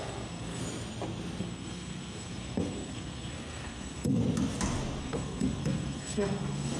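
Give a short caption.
Scattered metal clinks and knocks as the engine's front cover and its bolts are fitted by hand.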